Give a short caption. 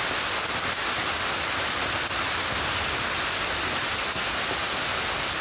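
Steady rain hissing down on brush, with scattered sharp ticks of single drops.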